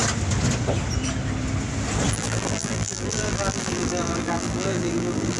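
Interior of a moving bus: a steady low engine and road rumble with scattered rattles, while passengers talk.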